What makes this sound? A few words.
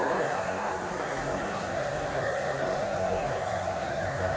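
machinery hum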